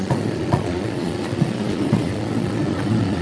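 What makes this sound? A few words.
engine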